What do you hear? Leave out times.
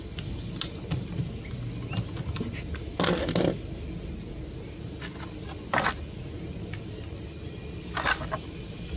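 Scattered short metal clinks and knocks of hand tools, wrenches and sockets handled from a toolbox and used on a motorbike engine, about a dozen in all.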